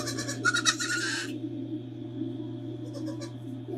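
A young goat bleating once: a short, pulsing call in the first second and a half, over a steady low hum.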